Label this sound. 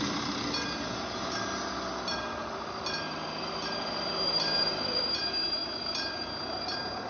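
crossing bell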